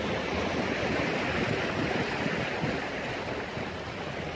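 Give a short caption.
Floodwater rushing and splashing steadily along the side of a vehicle as it drives through a deeply flooded street, with a low rumble underneath.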